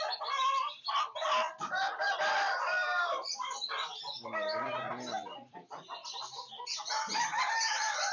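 Several caged Aseel roosters crowing over one another, their long calls overlapping, with clucking mixed in.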